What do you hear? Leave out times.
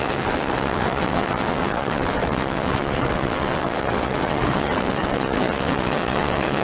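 Loud, steady wind rushing over the microphone of a camera on a bicycle descending a mountain road at speed.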